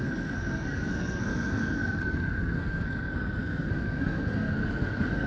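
Planetary radio and magnetic-field data from Neptune converted into sound: a steady low, dense noise with a constant high tone running through it. A fainter, higher tone fades out about two seconds in.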